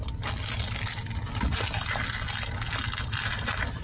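Small plastic packets crinkling and rustling as they are handled, with irregular light clicks and taps throughout.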